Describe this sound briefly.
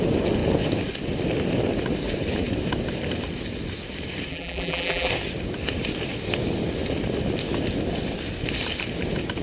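Mountain bike riding fast down a dry dirt trail, heard from a helmet-mounted camera: a steady rumble of tyres rolling over dirt and leaves.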